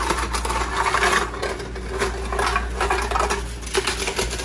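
Graham crackers snapping and crunching as they are broken by hand into a blender jar: an irregular run of small cracks and clicks.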